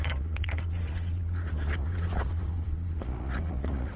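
Handling noise from a fishing rod and reel held right at the camera: a cluster of sharp clicks and scrapes in the first second, then a few faint ticks.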